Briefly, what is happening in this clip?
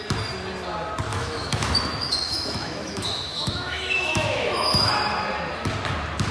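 Basketball game on a hardwood gym floor: a ball being dribbled and bouncing in repeated short knocks, sneakers squeaking now and then, and players' voices calling out, all echoing in a large gym.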